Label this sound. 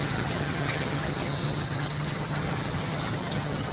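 insects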